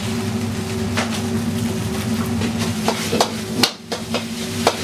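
Sharp metal knocks of cooking utensils over a steady low kitchen hum. A few come in the first half, as noodle strainers are shaken and knocked while draining. A quick cluster follows near the end, as a ladle clanks against a wok.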